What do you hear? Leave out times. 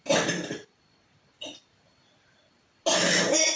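A man coughing several times and clearing his throat.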